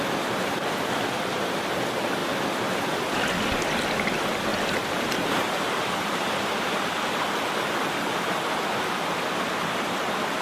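Shallow rainforest stream rushing and splashing over rocks in a steady, even rush of water.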